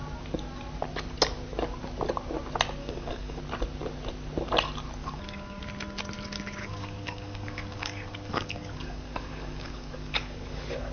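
Close-up biting and chewing of chicken tikka, with wet mouth smacks and sharp clicks scattered throughout.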